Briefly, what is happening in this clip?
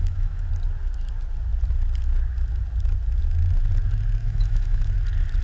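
Jeep Grand Cherokee ZJ driving on a snow-covered road, a steady low rumble of engine and road noise, heard from a camera mounted outside at the side mirror.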